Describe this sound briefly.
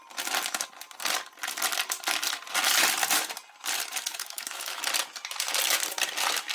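Foil blind-bag packet crinkling and rustling in the hands in a series of bursts.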